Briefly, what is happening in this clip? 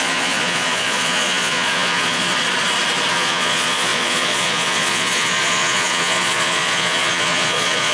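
Model railway train running on the track.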